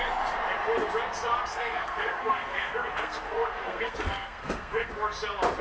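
Sealed cardboard trading-card boxes being handled and set down: a knock at the start and a few more knocks after about four seconds, under faint, indistinct speech.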